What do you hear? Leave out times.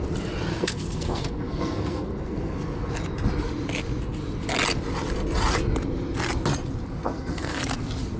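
Steel brick trowel scraping and spreading mortar on a course of bricks.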